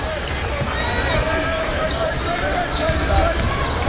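Basketball arena game sound: steady crowd noise with scattered shouting voices, and a basketball being dribbled on the hardwood court.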